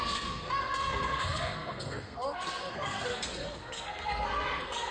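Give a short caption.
Live basketball play on a hardwood court: the ball bouncing and sneakers squeaking in many short high chirps, with players' voices calling out, all echoing in a large sports hall.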